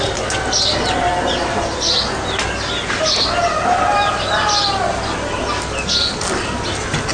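Birds calling: a short, high call repeated about once a second, over lower wavering calls.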